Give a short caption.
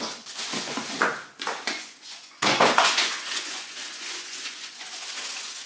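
Cardboard box and plastic wrapping handled while a filter coffee maker is unpacked: irregular rustling and crinkling with scattered knocks as the parts are lifted out and set down.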